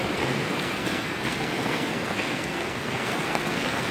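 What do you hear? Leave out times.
Heavy rain pouring down steadily in a downpour from an early-season storm.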